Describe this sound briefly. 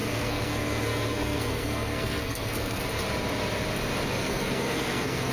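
Interior of a Nova Bus LFX city bus under way: the Cummins ISL9 diesel engine and Allison six-speed automatic transmission running with a steady low drone, over a constant haze of road and tyre noise.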